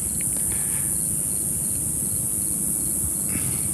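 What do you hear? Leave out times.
Steady high-pitched insect chorus, buzzing without a break, over a low rumble of wind on the microphone.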